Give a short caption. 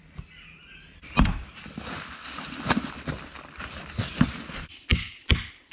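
Hatchet chopping wood: single sharp strokes.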